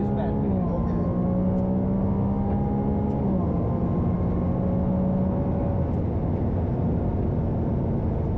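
Ferrari 296 GTB's twin-turbo V6 running at a steady note under heavy wind and road rush. The note steps down in pitch twice, about half a second in and about three and a half seconds in, then fades under the rush.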